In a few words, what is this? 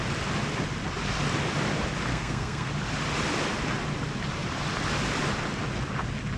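wind noise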